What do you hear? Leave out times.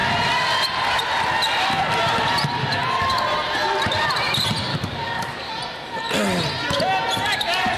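Live basketball play on a hardwood court: the ball bouncing, short high squeaks from sneakers, and players and spectators calling out, all echoing in a large gym.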